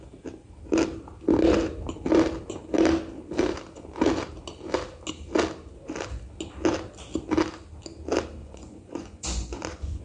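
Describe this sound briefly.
Close-up crunching bites and chewing of dry white chalky clay.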